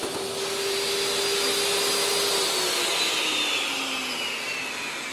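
Portable table saw running with a steady whine, then switched off about three seconds in, its pitch falling as the blade spins down. A single sharp knock near the end.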